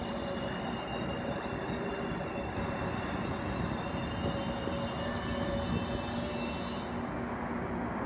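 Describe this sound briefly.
Trains running in a rail yard, a steady rumble of wheels on track.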